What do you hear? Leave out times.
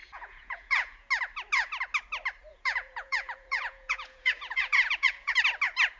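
Common raven calling in two short bursts of croaks over a steady background hiss.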